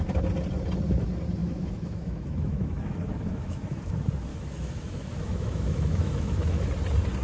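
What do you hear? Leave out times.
Automatic car wash spraying water and soap over a car, heard from inside the cabin.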